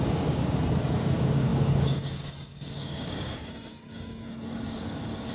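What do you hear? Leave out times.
Class 40 diesel-electric locomotive's English Electric 16-cylinder engine running under way, heard from inside the cab over steady wheel-and-rail rumble, with a constant high whistle typical of the class's turbochargers.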